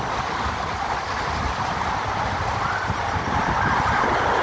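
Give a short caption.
Traffic passing on snowy city streets: a steady rushing that swells as vehicles go by, with wind rumbling on the microphone.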